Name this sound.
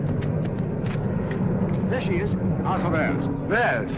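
airplane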